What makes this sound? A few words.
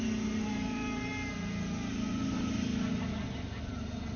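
SUV engine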